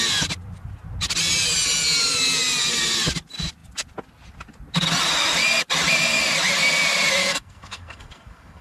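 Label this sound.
power drill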